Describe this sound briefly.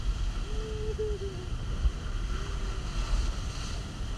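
Steady rushing of water and air inside an enclosed water-slide tube as an inflatable raft slides down, with a heavy low rumble.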